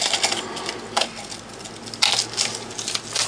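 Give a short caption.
Small packet of instant coffee granules crinkling as it is emptied and shaken over a mug, with the dry granules hissing into the cup.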